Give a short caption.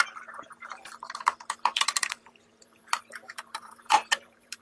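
Irregular metallic clicks and clinks of bolts and hand tools against an aluminium scooter transmission casing as the CVT cover is refitted.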